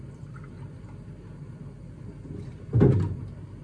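Vinegar being poured from a plastic jug into a small glass, with one low thump about three seconds in.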